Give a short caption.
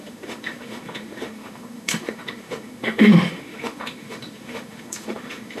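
Close-up eating sounds: a person chewing and biting a lettuce-wrapped veggie burger.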